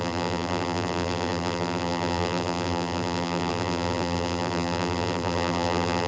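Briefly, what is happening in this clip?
An 8 mm film projector running: a steady mechanical whirr with a low hum beneath it.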